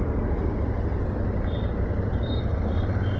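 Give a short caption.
Royal Enfield Shotgun 650's 648 cc parallel-twin engine running steadily as the bike rides along in traffic, with wind and road noise.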